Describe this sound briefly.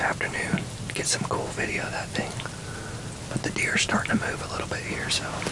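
A man whispering in short phrases with brief pauses between them.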